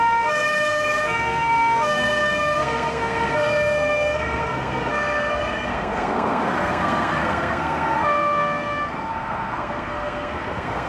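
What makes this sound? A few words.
siren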